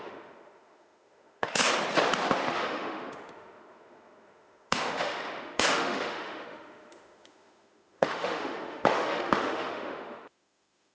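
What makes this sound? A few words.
shotgun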